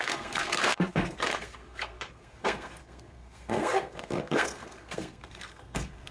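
A plastic packaging bag being torn open and crinkled, then a fabric case's zipper pulled open about three and a half seconds in, with short knocks of handling.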